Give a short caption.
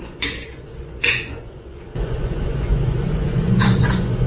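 Close-miked eating of jjajangmyeon: metal chopsticks and a spoon clinking sharply against a ceramic bowl several times, spread through, with softer chewing and slurping of noodles between the clinks.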